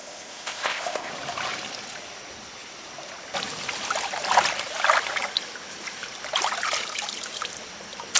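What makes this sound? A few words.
water splashing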